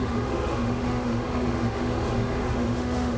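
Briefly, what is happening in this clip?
Gradall G3WD telescoping-boom excavator's diesel engine running steadily under hydraulic load, a constant drone with a steady tone riding over a low rumble, while the bucket is worked over a dump truck bed.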